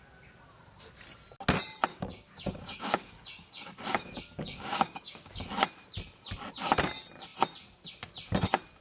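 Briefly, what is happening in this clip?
Cleaver chopping raw pork on a wooden chopping block.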